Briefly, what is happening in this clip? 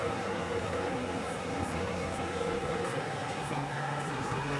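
Steady background drone of engines with a constant hum, even in level throughout.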